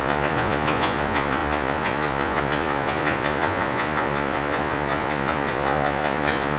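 Beagle puppies' claws clicking on a tile floor in quick, irregular light taps as they scramble and play, thinning out near the end.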